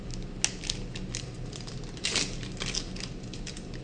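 Foil Pokémon booster pack wrappers crinkling as packs are handled and opened: a run of irregular crackles, with the loudest rustle about two seconds in.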